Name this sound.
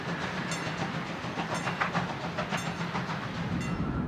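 steam locomotive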